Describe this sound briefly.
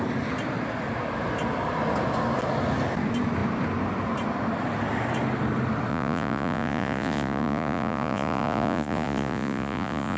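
Road traffic on a city street.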